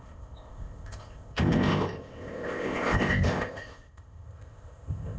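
Scrap being dropped or thrown with a loud crash about one and a half seconds in, followed by a second, longer clattering rattle, then a few lighter knocks near the end.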